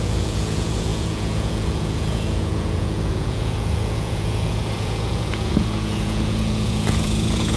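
Steady mechanical hum of an outdoor air-conditioner condenser unit running, growing a little louder in the second half, with a few faint clicks.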